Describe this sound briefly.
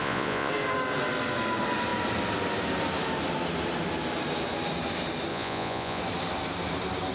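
Boeing 777-281 twin-engine airliner at takeoff thrust, lifting off and passing overhead.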